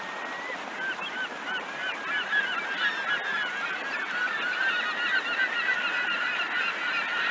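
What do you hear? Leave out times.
A flock of birds calling.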